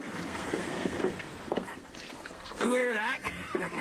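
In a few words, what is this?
music and water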